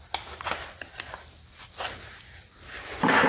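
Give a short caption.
Light clicks and taps of a metal planter clutch hub and hand tools being handled on a wooden workbench.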